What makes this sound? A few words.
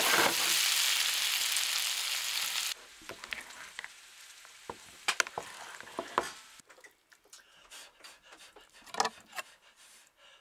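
frying potatoes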